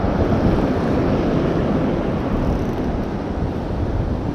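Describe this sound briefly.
Ocean waves breaking and washing over jetty boulders, a loud, steady rush. Wind buffets the microphone throughout.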